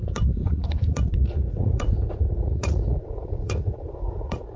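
Steady hammering: six sharp, evenly spaced blows, a little more than one a second.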